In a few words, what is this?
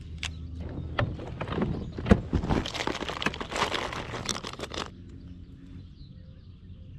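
plastic packaging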